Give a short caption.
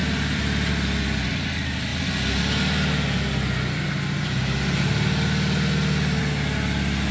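Small engine of a homemade mini crane's power unit running steadily while the crane slews with a suspended load. Its note wavers and shifts several times as the hydraulics take up load.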